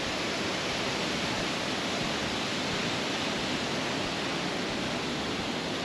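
Kadiyanlena Falls and the rapids below it: a steady, loud rush of falling water pouring over rock.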